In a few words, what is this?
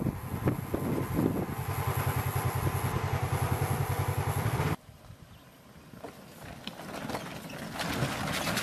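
truck tyres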